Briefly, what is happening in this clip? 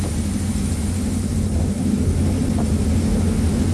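Passenger ferry's engines droning steadily in a deep, even rumble, heard from the open deck.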